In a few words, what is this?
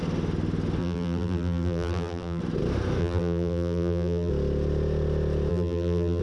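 mower engine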